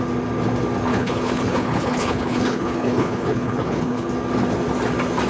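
Low room noise with a steady electrical hum and a few faint clicks; no singing is heard yet.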